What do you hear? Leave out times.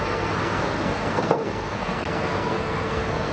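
Diesel engine of a Caterpillar M314F wheeled excavator running steadily under load, with a faint hydraulic whine that comes and goes as the boom and grab swing.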